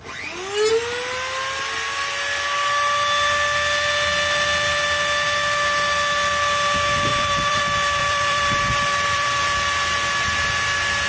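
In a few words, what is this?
rotary tool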